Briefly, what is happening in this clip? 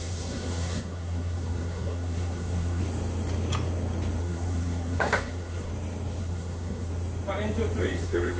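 Metal tongs clinking and scraping against a stainless steel tray as meat is portioned, in scattered sharp clinks. A steady low kitchen hum runs underneath.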